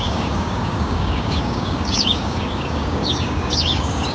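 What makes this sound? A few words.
bird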